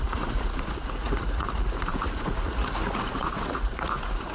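Touring bicycle rolling over a rocky dirt track: irregular knocks and rattles as the tyres hit loose stones, over a steady low rumble.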